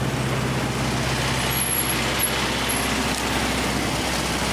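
Ice cream truck's engine idling, a steady low hum, over city street noise.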